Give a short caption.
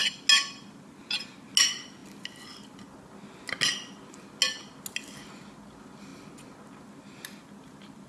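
Metal fork and knife clinking against a plate while an omelet is cut and eaten: about a dozen sharp, short-ringing clinks in small clusters, with quiet chewing between them. A steady low hum runs underneath.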